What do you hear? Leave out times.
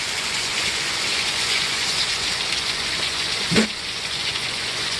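Heavy rain falling steadily, a dense even hiss.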